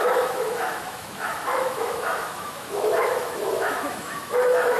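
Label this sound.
dog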